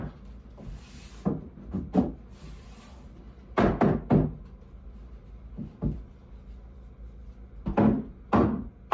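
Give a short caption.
Hammer knocking wooden ceiling boards into place overhead: sharp, irregular wooden knocks, with quick runs of three to five blows.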